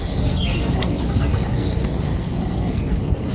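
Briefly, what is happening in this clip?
Outdoor ambience.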